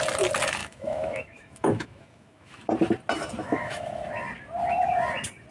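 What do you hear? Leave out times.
Metal spatula scraping thick masoor dal out of a wok into a steel bowl.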